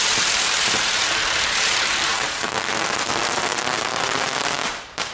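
A 'Crackling Bird' fire-bird firework in flight: a steady hissing as it burns, then, about halfway through, a dense run of crackling that stops suddenly near the end, followed by one single crack.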